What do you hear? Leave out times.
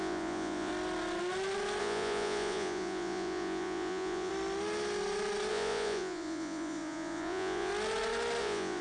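ZMR250 racing quadcopter's electric motors and propellers running right beside the onboard camera's microphone, starting abruptly as the motors spin up. A loud, steady whine whose pitch keeps rising and falling with the throttle changes of flight.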